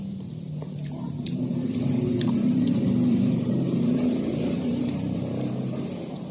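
A motor vehicle's engine running with a low hum, growing louder about one and a half seconds in and easing off again toward the end, as if passing by. A few faint clicks sound early on.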